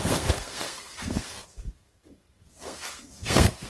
Sound effects > Objects / House appliances
sheets sound
Moving with sheets fabric.
fabric, cloth, pillow